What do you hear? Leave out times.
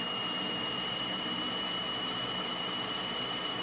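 Metal lathe running steadily while a small boring bar cuts inside the spinning workpiece, boring the lands of a bullet mold cavity. A steady high whine sits over the even running noise of the machine.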